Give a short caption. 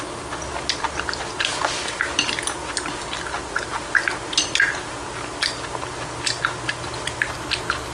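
A person chewing raw coconut worms (red palm weevil larvae) soaked in fish sauce with chillies: faint, wet mouth clicks and smacks as the tough, chewy skins are worked.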